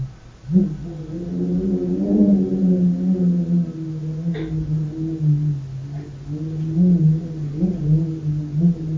Mateckiego street, corridor - wind through sliding door slit
wind gushing through a small slit. rumble of a window in the room. some sound of construction nearby. (roland r-07)
Poznań, Poland, 14 May 2019